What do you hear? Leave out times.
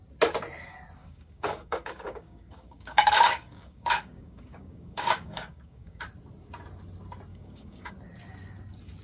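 Plastic toy cookware, utensils and play food clattering and knocking as they are picked up and set down on a toy kitchen stove. Irregular clicks and knocks.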